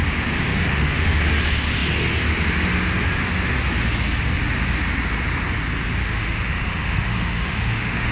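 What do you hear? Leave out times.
Steady city street traffic noise, with wind rumbling on the microphone.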